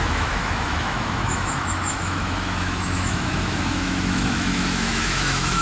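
Outdoor ambience of road traffic: a steady low hum of passing motor vehicles that swells slightly near the end, with a few faint, high bird chirps early on.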